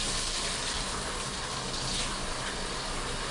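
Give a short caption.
Water spraying steadily from a handheld shower hose, rinsing a wet dog in a bathtub.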